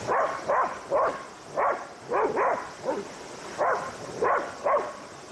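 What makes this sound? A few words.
dog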